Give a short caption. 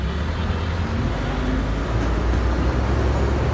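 Street traffic noise.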